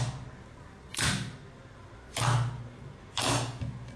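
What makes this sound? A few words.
slime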